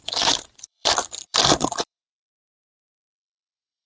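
Foil trading-card pack wrapper crinkling and tearing open, in three short bursts over about two seconds, then silence.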